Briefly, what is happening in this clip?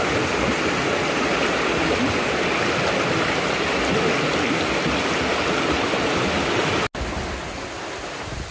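A shallow mountain creek running fast over rocks, a steady rush of water.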